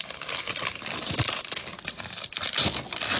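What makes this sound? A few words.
plastic wrapper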